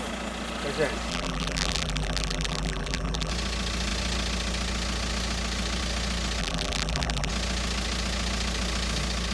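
Van engine idling steadily at close range.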